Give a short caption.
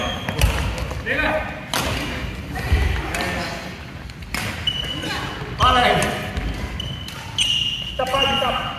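Badminton rally in a large hall: sharp, repeated racket strikes on the shuttlecock among footfalls and short shoe squeaks on the wooden court floor, echoing in the hall. Voices are heard in the background.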